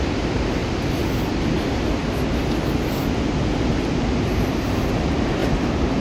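Steady rushing roar of the Merced River, a fast mountain stream running beside the trail.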